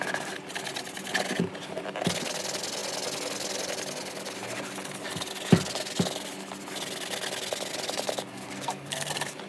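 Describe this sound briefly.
Cloth rubbing and buffing over a leather boot, a continuous scratchy swishing, broken by several sharp knocks and clicks as the boots are handled and set down on the desk.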